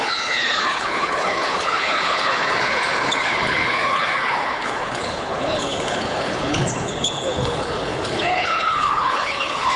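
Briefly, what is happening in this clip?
Busy badminton-hall din from several matches at once: sneakers squeaking on the wooden courts and scattered voices, echoing in the large hall.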